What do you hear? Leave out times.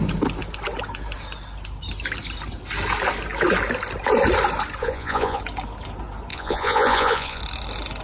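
Water splashing and sloshing in irregular bursts as a hooked mirror carp thrashes at the surface close to the bank while being played.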